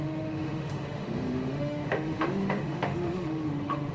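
Wooden spatula knocking and scraping in a pan while stirring butter and potato: a run of sharp taps about a third of a second apart in the second half. A low humming tone that shifts in pitch runs underneath.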